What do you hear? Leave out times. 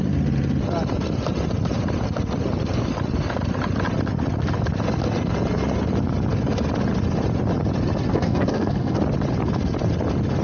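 Motorcycle engine running under the rider, heard steadily and loudly from the bike itself.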